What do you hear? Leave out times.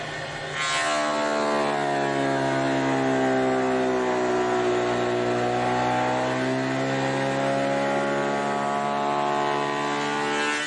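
Belt-driven woodturning machine running while it cuts a round slice of log.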